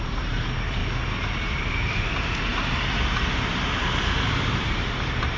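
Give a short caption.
Steady low rumble of road traffic.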